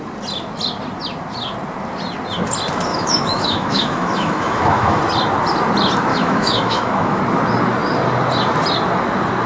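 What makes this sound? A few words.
songbird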